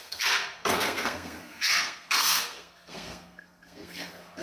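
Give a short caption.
A hand trowel scraping mortar across a wall in quick, repeated short strokes.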